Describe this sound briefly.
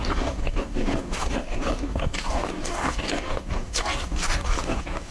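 Close-miked chewing of soft, snow-like shaved ice.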